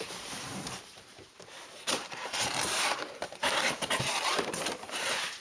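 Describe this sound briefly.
Cardboard display box being handled and opened.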